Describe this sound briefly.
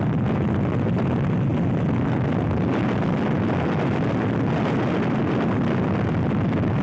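TVS Apache RTR 160 4V single-cylinder motorcycle at full road speed, about 90 to over 100 km/h, its engine running under a heavy, steady rush of wind on the microphone.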